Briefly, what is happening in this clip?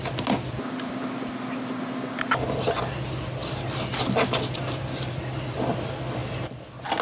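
Paper being handled and a metal stylus scoring fold lines into it along a ruler on a cutting mat.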